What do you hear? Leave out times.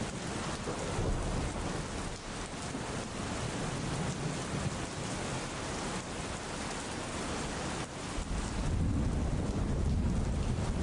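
Heavy rain pouring in a steady, dense hiss, with deep rumbling thunder underneath.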